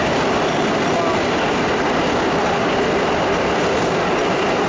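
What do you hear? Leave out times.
Vintage subway car in motion, heard from inside the car: a loud, steady rumble and rattle of the wheels on the rails and the car body.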